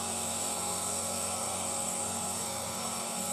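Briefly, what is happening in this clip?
Car engine running steadily during an engine carbon-cleaning job.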